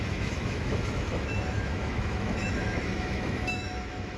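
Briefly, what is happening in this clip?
Passenger train hauled by a Pennsylvania E8A diesel locomotive rolling past.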